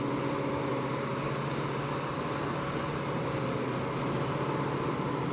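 Rice combine harvester running steadily while it cuts and threshes rice, its engine and threshing machinery making a loud, even drone.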